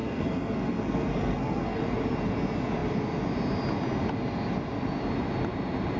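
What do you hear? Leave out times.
Jet airliner's engines running at low taxi power, heard from inside the passenger cabin as the plane lines up on the runway for takeoff: a steady low hum with a faint high whine above it.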